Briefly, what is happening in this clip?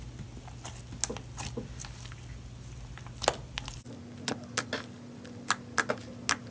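Soft, stretchy slime being kneaded and pulled by hand, giving irregular sticky clicks, pops and crackles over a faint steady low hum.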